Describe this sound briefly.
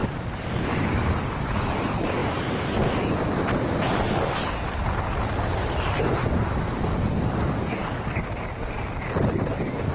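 Wind buffeting the microphone of a camera carried by a skier at speed, a heavy low rumble.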